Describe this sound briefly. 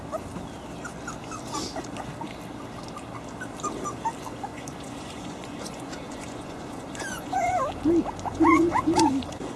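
Havanese puppies whimpering and yipping in short, high squeaks scattered throughout.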